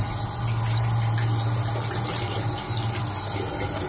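Water running steadily from a tap into a bathroom sink.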